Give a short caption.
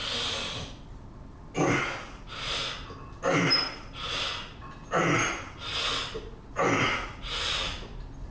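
A man breathing hard through a set of heavy seated barbell overhead triceps extensions. A few loose breaths come first.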